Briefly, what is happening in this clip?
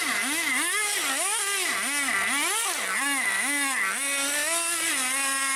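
Radio-controlled Subaru car revving up and down over and over as it is driven.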